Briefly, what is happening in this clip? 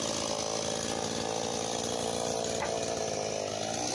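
Small two-stroke engine, a chainsaw, running at idle.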